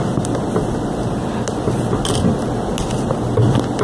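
The eraser end of a pencil being twisted in a small handheld plastic pencil sharpener: faint scraping with scattered small clicks.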